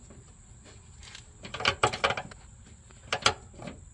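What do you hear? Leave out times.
Socket ratchet wrench turning the ball-joint nut on a Honda Accord's rear upper control arm.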